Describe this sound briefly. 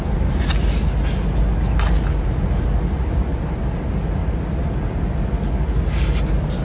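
Small hard plastic toy sweets handled and tapped together, giving scattered sharp clicks.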